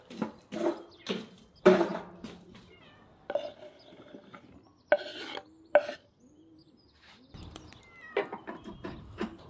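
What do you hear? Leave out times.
Charcoal in a metal grill being stirred with a metal poker.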